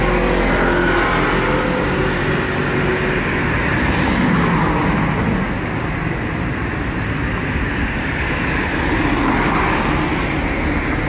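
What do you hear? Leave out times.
Road traffic: motor vehicles running and passing close by over a steady low rumble.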